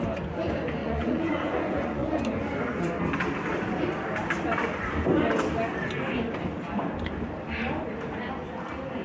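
Ice hockey play in an indoor rink: a steady babble of spectator chatter with several sharp clacks of sticks and puck, and the loudest knock, players hitting the boards, about five seconds in.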